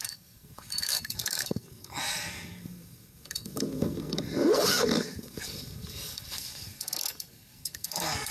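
Handling noise aboard a fishing kayak: scattered knocks, scrapes and rubbing as the phone and gear are moved about, loudest in a rushing stretch about four to five seconds in.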